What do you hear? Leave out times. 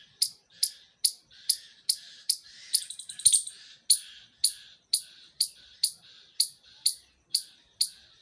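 A squirrel calling.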